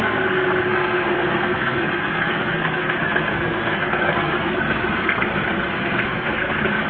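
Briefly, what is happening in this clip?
A vehicle's engine running steadily, heard from inside the cab while driving along a dirt track.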